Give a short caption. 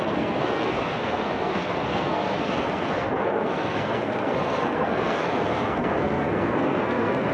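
Steady rushing wind noise on the camera microphone while riding a bike at speed.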